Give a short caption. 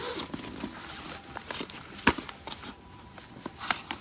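Nylon fabric rustling as a soft cooler bag is unzipped and packed by hand.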